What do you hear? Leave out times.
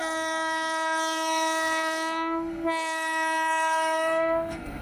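Electric locomotive's horn sounding a series of long blasts.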